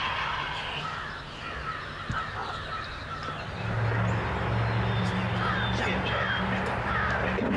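Crows cawing among dawn birdsong, with a steady low hum coming in about halfway through.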